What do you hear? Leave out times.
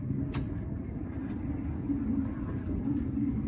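Small 7¼-inch gauge locomotive's engine running steadily as it drives over the track.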